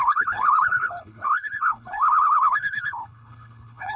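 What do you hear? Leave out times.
Common loons giving tremolo alarm calls.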